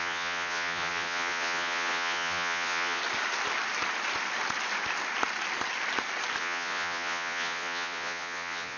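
Audience applauding, a steady dense clapping that dies away near the end.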